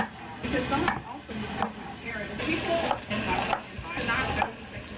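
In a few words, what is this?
knife chopping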